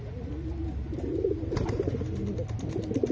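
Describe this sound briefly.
Domestic pigeons cooing: repeated wavering coos of a cock pigeon courting and driving a newly paired hen.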